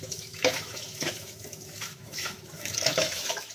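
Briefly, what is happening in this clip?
Tap water running into a kitchen sink while plastic containers and utensils are washed by hand.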